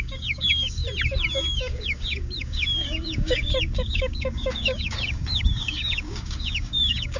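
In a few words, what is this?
chicken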